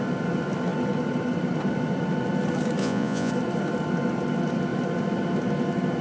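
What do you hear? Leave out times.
Cabin noise of a Boeing 737-700 taxiing, its CFM56-7B engines near idle.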